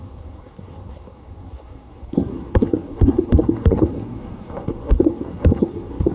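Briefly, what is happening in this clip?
Meta Quest 3 Elite Strap with Battery being handled.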